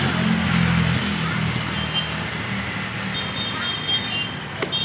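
Road traffic: a steady wash of passing vehicles, with a vehicle engine humming loudest in the first second or so. Faint high tones from about halfway and a short click near the end.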